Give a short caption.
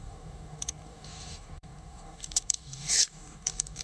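Small plastic craft pieces being handled: a run of sharp clicks and taps.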